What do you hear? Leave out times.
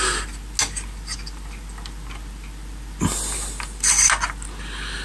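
The head-load mechanism of a Commodore 128D's built-in double-sided 5.25-inch floppy drive being worked by hand: a handful of sharp metal-and-plastic clicks, with soft scraping and rubbing in between. The mechanism is not working properly, and the springs appear to be bent.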